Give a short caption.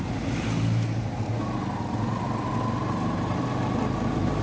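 Engine and road noise of a moving vehicle, heard from inside its open-sided passenger compartment: a steady low engine drone with a faint whine that rises and falls.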